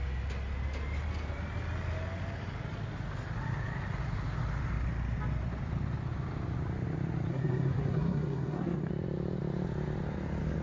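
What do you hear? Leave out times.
Road traffic passing close by. A heavy truck's engine rumbles past first.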